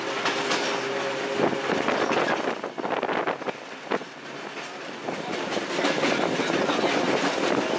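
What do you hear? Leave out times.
Open-air electric trolley car running along its track: a steady running noise with the wheels clacking irregularly over the rail joints.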